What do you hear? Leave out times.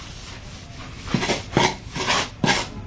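A hand trowel scraping and rubbing wet cement mortar as it is smoothed over a pipe mould, in irregular strokes.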